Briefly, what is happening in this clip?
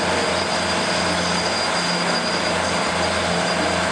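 Large Komatsu crawler bulldozer working under load, its diesel engine and tracks making a steady, heavy machine noise as the blade pushes a pile of earth, with a thin steady high whine over it.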